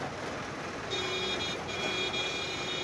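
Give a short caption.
Heavy city traffic heard from inside an Ashok Leyland Stag minibus.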